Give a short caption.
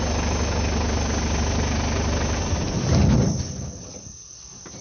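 A vehicle engine idling, with a few sharp clicks.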